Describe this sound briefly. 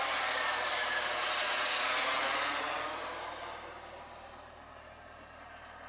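Jetsmunt TS-166 turbine of a Feibo Viper RC jet flying past: a high turbine whine over a rushing jet noise.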